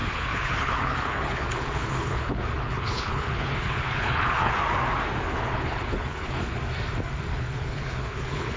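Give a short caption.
Wind rumble on a bike-mounted camera's microphone.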